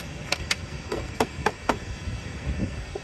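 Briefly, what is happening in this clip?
Kitchen utensils clicking and clinking as they are handled: a quick run of light clicks.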